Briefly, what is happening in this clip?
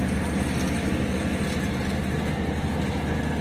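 Steady low hum of an engine running at an even speed.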